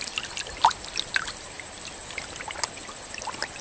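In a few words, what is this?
fish splashing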